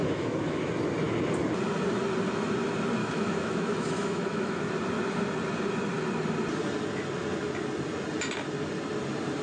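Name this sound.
blacksmith hammer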